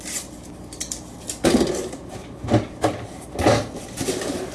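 Rolls of tape being dropped and set into a cardboard box: a series of knocks and clatters, about half a dozen, the loudest about two seconds in.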